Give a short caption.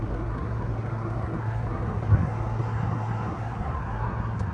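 Scania R450's 13-litre straight-six diesel idling steadily, heard from inside the cab.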